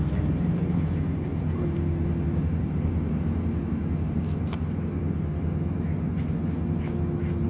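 Steady low motor drone, even throughout, with a faint hum that comes and goes and a few light clicks.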